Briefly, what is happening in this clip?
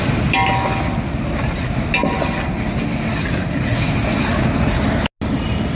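Garlic paste sizzling steadily in a large pot of hot oil with whole spices, stirred with a long metal spatula that now and then knocks against the aluminium pot.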